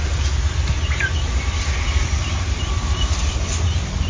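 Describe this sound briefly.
Young poultry peeping around a food dish: many short, high chirps scattered through, over a steady low rumble.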